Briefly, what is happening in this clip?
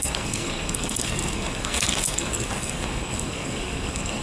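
Dog grabbing and pulling a long fallen stick through snow.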